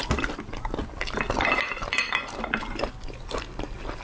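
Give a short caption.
Chewing of sea snail meat: a dense run of wet mouth clicks, with chopsticks and shells clicking against the plate and sauce cup now and then.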